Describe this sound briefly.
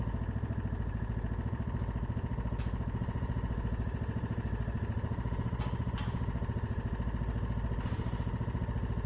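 John Deere riding lawn mower's small engine running steadily as the mower is driven.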